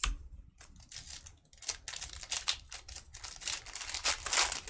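Trading cards being handled and flipped through on a table: a run of quick clicks and rustling slides of card stock, busier and louder in the second half.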